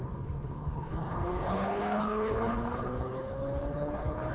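A car engine accelerating, its pitch rising steadily from about a second in, over a loud low rumble of road and wind noise.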